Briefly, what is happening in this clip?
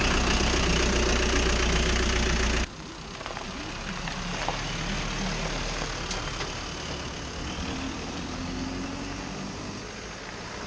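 Small flatbed truck's engine running as it drives, heard from the roadside as it comes closer and grows louder.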